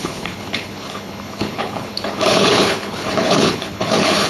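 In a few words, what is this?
gravel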